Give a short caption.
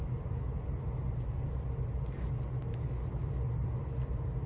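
Steady low vehicle rumble.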